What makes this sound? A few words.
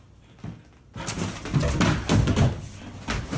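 dog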